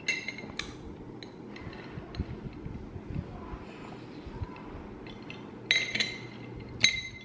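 Glass drinking straw clinking against ice cubes and the side of a tall drinking glass as it is stirred: two bright ringing clinks about half a second and half a second in, then a quieter stretch, then a cluster of clinks about five and a half to six and a half seconds in.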